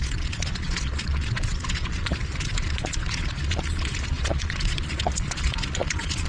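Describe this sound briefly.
A thin stream of water running from an outdoor tap and splashing onto a metal drain grate, with a cat lapping at the stream. Many small, irregular clicks and drips sound over the steady splash.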